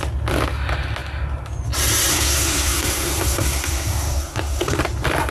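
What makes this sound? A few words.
inflatable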